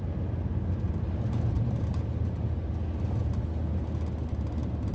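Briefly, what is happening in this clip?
VW T4 van driving at a steady speed, heard from inside the cab: a low engine drone mixed with road and tyre noise.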